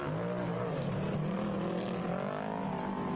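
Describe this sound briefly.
Rock bouncer side-by-side buggy engines revving hard under load on a rocky hill climb, the pitch rising and falling over and over as the throttle is worked.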